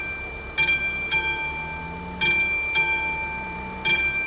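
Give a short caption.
Railway level-crossing warning bell striking over and over in an even rhythm, each strike ringing on, sounding while the crossing's red lights flash and the barriers are down to warn of an approaching train.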